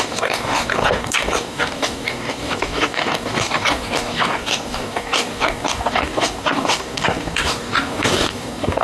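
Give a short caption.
Close-miked chewing and mouth sounds of a person eating: a dense run of wet clicks, smacks and crunches.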